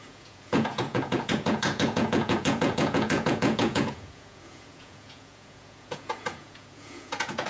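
Rapid tapping against the rim of a plastic tub, about seven taps half a second in two runs with a few single taps between: knocking excess tempered couverture off a freshly dipped waffle.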